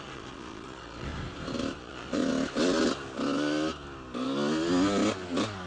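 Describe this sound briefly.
2003 Kawasaki KX125 two-stroke engine revving up and falling back again and again as the bike is ridden.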